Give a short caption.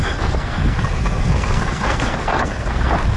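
Mountain bike riding down a rough trail at speed: wind rumbling on the action-camera microphone, with tyre noise and frequent rattling knocks from the bike.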